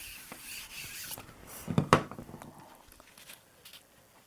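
A hand baren rubbing over paper laid on a gel printing plate, burnishing an acrylic transfer; the rubbing stops about a second in. A single knock follows, then faint paper rustling as the corner of the print is lifted.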